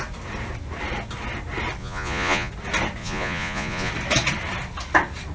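Hand roller of a homemade roller sheet-metal bender run along the edge of a long steel sheet as it bends up a flange: a steady scraping, rolling noise with irregular clicks and knocks from the sheet metal, a couple of sharper knocks near the end.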